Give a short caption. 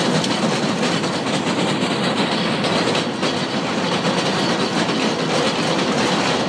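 Rack-railway railcar running steadily over a cog-rail section: continuous rumble and rattle of the wheels and the cog wheel on the rack, with a faint steady whine and light clicks.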